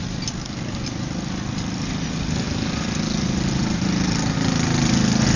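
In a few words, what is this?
vehicle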